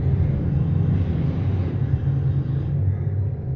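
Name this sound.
machine hum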